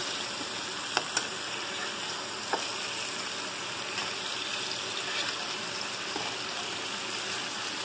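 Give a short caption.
Chicken pieces sizzling in oil in a nonstick frying pan while a spatula stirs and turns them so they don't stick to the bottom, with a few sharp knocks of the spatula against the pan.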